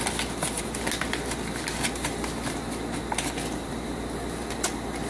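Plastic cash envelopes in a ring-binder wallet being pried open and flipped by hand: soft rustling with scattered small clicks, the sharpest about a second in.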